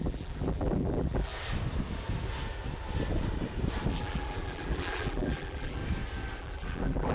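Jet airliner's engines at takeoff power on the takeoff roll, a steady whine with thin high tones, under heavy wind buffeting on the microphone.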